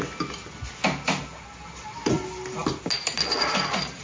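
Metal crown cap pried off a glass Heineken beer bottle with a bottle opener: clinks and knocks of the bottle and opener, then a sharp pop about three seconds in followed by a brief hiss of escaping gas.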